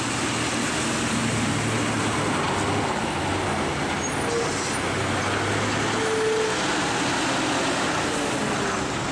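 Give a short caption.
Heavy lorry engines labouring round a hairpin bend.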